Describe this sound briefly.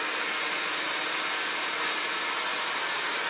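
Panasonic rose gold hair dryer running continuously.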